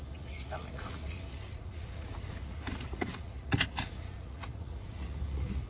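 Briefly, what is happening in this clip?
A car's engine running, a steady low rumble heard from inside the cabin as the car slowly backs up.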